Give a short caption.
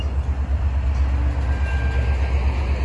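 Norfolk Southern freight train's covered hopper cars rolling past at low speed: a steady low rumble of steel wheels on rail with a rapid clatter, and a few brief high-pitched wheel squeals.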